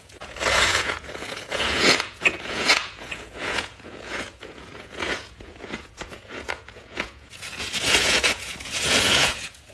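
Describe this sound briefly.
Thick freezer frost being bitten and chewed.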